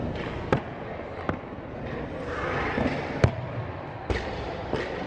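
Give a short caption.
Barbell with Eleiko bumper plates in a clean and jerk: sharp knocks through the lift.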